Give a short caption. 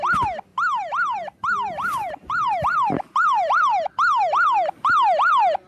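Police siren sound played through a mobile phone's speaker: a fast yelp.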